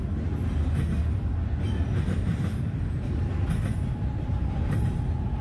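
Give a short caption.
Freight train cars rolling past in a steady loud rumble, with wheels clicking over rail joints throughout.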